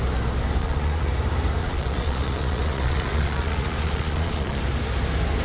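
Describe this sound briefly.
Heavy diesel earthmoving machine running steadily, a continuous deep engine drone.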